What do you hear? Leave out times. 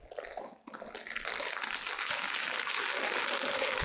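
Rain falling onto puddles and waterlogged ground.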